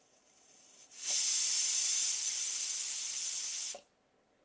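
Mini stainless-steel pressure cooker letting off steam under pressure: a faint hiss builds over the first second, then a loud, even blast of hissing steam for about two and a half seconds cuts off abruptly.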